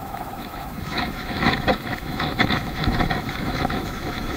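A boat engine hums steadily, with irregular light clicks and rattles as the wet shrimp catch is handled.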